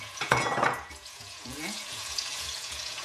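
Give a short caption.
Sliced onions sizzling in hot palm oil in an enamelled pot, stirred with a spatula: a steady frying hiss.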